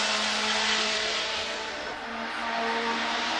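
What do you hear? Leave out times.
A 2.0-litre BMW M12/7 four-cylinder racing engine in a March 782 Formula 2 car, revving hard as the car passes by. Its pitch climbs and drops several times with the gear changes and the passes.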